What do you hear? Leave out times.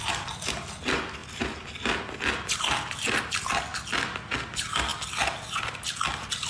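Ice being bitten and chewed close to the microphone: a fast, continuous run of crisp crunches.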